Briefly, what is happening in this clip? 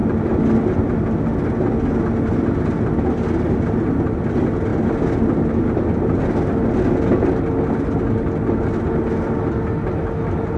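SNCF BB 67400-series diesel locomotive running steadily, heard from inside the cab with wheel and rail noise.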